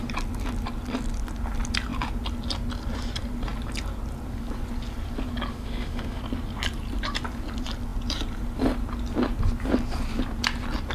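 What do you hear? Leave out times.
Two people chewing mouthfuls of fresh raw greens and vegetables: a steady run of crisp crunches.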